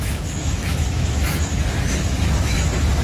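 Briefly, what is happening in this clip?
Freight train of bottle (torpedo) cars rolling past on the rails.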